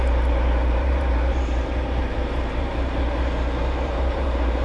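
A fishing boat's engine running steadily: a loud, low drone with an even rush of noise over it.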